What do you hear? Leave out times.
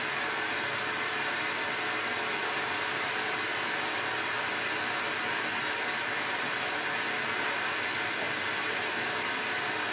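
Stainless-steel wet/dry shop vacuum running steadily, its hose nozzle sucking dust off a window frame.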